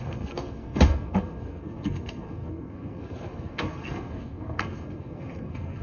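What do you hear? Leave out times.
Scattered light knocks and taps of objects being handled on a wooden desk.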